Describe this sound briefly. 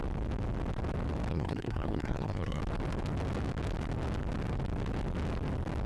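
Motorcycle riding steadily at highway speed: loud wind rush buffeting the camera microphone over the steady drone of the engine.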